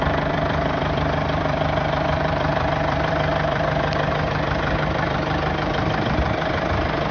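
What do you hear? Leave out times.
Diesel engine of a Maximal FD30T forklift running steadily at low revs while the forklift is driven slowly.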